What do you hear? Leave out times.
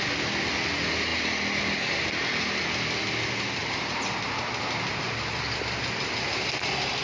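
Steady engine noise with a low hum.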